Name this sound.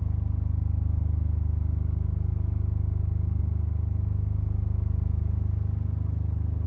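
engine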